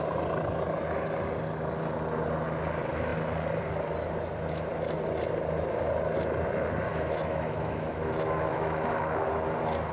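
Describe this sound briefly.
Forestry coordination helicopter coming in to land, its rotor and engine running with a steady low drone.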